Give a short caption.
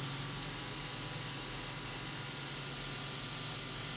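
CNC mill's spindle and end mill cutting Monel K500 under flood coolant: a steady machine noise with a constant high whine and a low hum.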